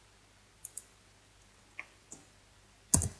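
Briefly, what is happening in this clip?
Computer mouse clicks, scattered and irregular.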